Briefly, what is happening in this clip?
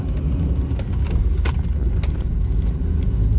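A 2001 Ford Mustang driving, heard from inside the cabin: steady low engine and road rumble.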